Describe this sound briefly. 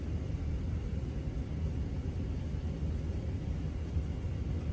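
Steady low rumble inside the cabin of a Boeing 777-300ER taxiing on the ground.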